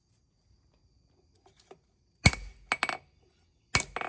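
Hammer blows on a hot leaf-spring steel knife blank on an anvil, with a metallic ring: two quick groups of about three strikes starting about halfway through, the first blow the loudest.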